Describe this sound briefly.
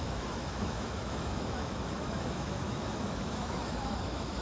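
Water rushing steadily through a river rapids ride's channel.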